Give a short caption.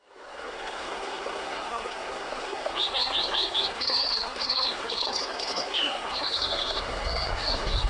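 Wild birds singing.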